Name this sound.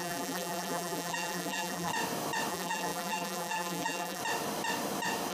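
dog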